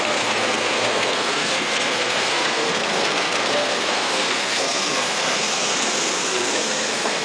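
Steady, even hiss of room noise with faint, indistinct voices in the background.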